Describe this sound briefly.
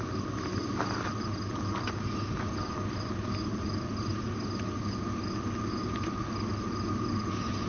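Steady chorus of crickets and other insects.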